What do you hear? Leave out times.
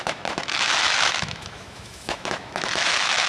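Aerial fireworks bursting.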